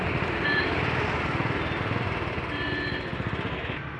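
A motor vehicle engine running close by with a rapid, even pulse, growing a little quieter toward the end.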